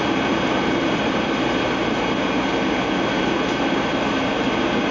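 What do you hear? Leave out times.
Olive mill processing machinery running: a steady mechanical hum with a constant whine.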